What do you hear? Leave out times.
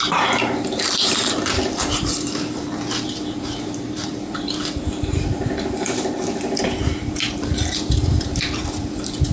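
Pani puri being eaten: crisp hollow puri shells cracked open with a finger and bitten, with wet chewing and crunching and occasional light clinks of steel tableware, in scattered short bursts between quieter stretches.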